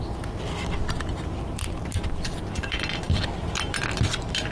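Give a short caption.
Side cutters gripping and rolling spot-welded nickel strips off 18650 lithium-ion cells, breaking the welds.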